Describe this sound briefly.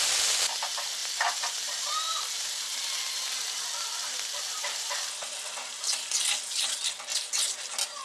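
Onions and green chillies sizzling as they fry in oil in a metal karahi, stirred and scraped with a metal spatula.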